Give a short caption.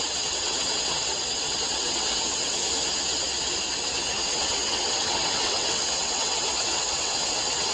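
Abrasive blasting of steel plate: a loud, steady hiss of air and grit from the blast nozzle.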